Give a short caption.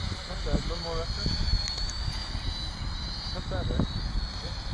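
Small electric quadrotor's motors and propellers whining overhead as it hovers under autonomous altitude hold, the pitch wavering as the motor speeds shift. Wind gusts buffet the microphone throughout.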